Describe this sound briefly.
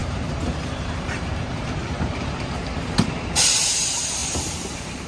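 Airport apron bus idling with a steady low rumble.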